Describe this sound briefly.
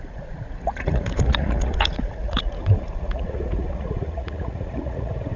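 Underwater water noise heard through a camera housing: rising scuba exhaust bubbles gurgling.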